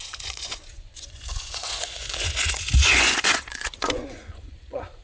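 Skin being ripped off a small shark gripped in burlap sacking: rough tearing and rasping that builds to its loudest about two and a half seconds in, with a dull thump at that point.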